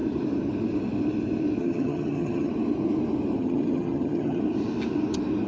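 Gas-fired melting foundry's two burners running steadily, a loud low rush of flame, while brass and aluminium melt together in the crucible.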